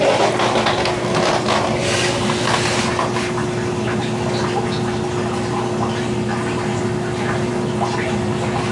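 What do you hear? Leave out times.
Steady hum of aquarium pumps with water trickling and splashing in the tank.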